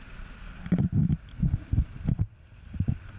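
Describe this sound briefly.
Double-bladed paddle strokes and water sloshing around a sit-on-top kayak, with a steady rumble of wind and water on the microphone.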